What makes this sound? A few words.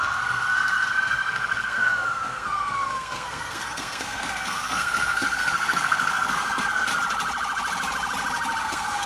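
siren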